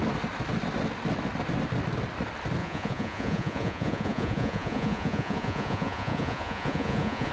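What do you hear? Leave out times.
Festival fireworks: a dense, continuous barrage of firecracker bangs so close together that they merge into one steady rumble.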